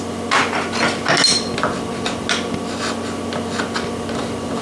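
Scattered light clicks and clinks of small metal hardware and tools being handled on a workbench. The loudest, a little under one and a half seconds in, has a short metallic ring.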